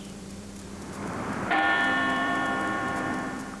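A church bell struck once, nearly two seconds in, ringing on in several steady tones that slowly fade. A soft rush of background noise swells just before the stroke. It is a toll in mourning for Pope John Paul II.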